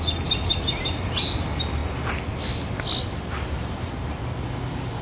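A small songbird singing a quick run of short, high chirps during the first second or so, then a few scattered chirps, over a faint low outdoor rumble.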